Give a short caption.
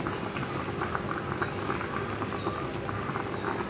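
Thick coconut-milk rendang gravy simmering in a blackened two-handled wok, bubbling and popping softly.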